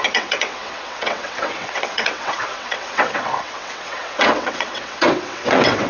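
Hand ratchet wrench clicking in short runs as a bolt on a round baler's chain-drive tensioner is turned. A few louder metal knocks come in the second half, the loudest about a second before the end.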